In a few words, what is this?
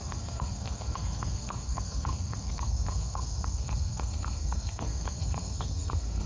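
horse hooves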